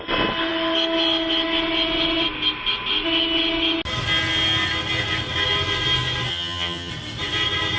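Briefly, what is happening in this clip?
A convoy of taxis sounding their car horns, many horns overlapping in long held tones almost without a break, with traffic noise beneath.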